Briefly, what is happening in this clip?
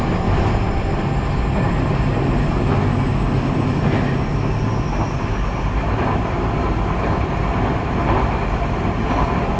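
Kobe Municipal Subway 6000 series train running, heard from inside the car.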